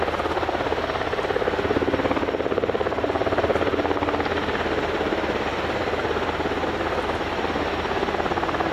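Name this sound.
helicopter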